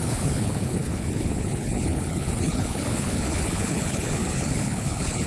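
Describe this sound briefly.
Wind buffeting the microphone over small waves breaking and washing up on a sandy shore. It is a steady rumbling rush with no pauses.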